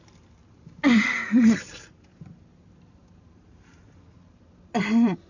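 A person's wordless, hesitant vocal sounds in a quiet car cabin: a breathy, wavering "uhh" of about a second starting about a second in, and a short one near the end.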